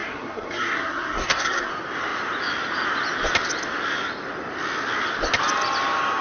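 Crows cawing repeatedly over a steady noisy background, with a sharp crack about every two seconds. A held, wavering tone joins near the end.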